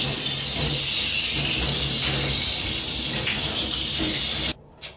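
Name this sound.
shower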